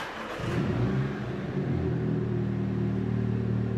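2018 MINI John Cooper Works Convertible's 2.0-litre turbocharged inline-four starting: a brief burst as it cranks and catches, then a steady idle.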